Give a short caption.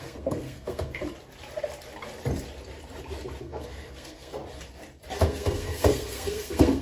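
Water running in a kitchen sink while utensils are washed, with repeated knocks and clatter.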